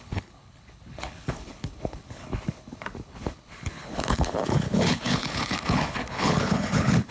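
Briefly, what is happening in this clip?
Packing tape being cut and torn off a cardboard shipping box, with crinkling, scraping and small knocks.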